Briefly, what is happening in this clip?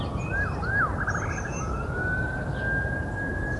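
A faint wailing siren.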